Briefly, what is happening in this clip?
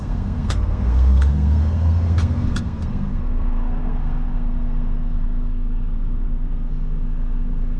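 Refuse truck engine running while driving, heard from inside the cab.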